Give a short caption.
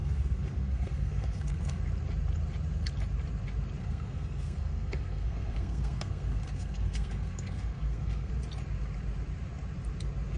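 Eating sounds: chewing and the clicks and scrapes of a plastic fork in a foam takeout box, over the steady low rumble of a car.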